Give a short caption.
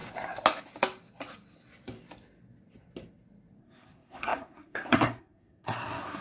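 Potting soil being scooped and poured into a plastic flowerpot with a plastic trowel: irregular scrapes and knocks of plastic.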